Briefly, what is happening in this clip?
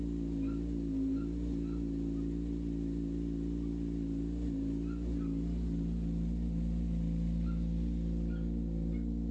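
Kawasaki Z1000's inline-four engine idling steadily through an Orion slip-on muffler fitted to the stock header, with the catalytic converter cut out of the pipe.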